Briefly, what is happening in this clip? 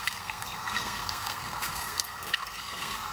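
Water splashing and sloshing as a keepnet holding barbel is worked in shallow river water to let the fish out, with repeated short sharp splashes over a steady wash of water.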